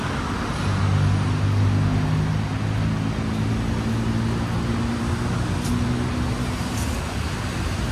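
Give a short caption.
Steady city traffic rumble.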